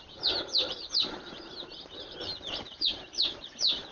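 Freedom Ranger chicks peeping: a steady run of short, high, falling peeps, several a second, from a crowded brood of chicks.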